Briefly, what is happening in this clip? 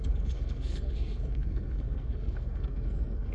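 Steady low rumble inside a car cabin while two people chew sandwiches.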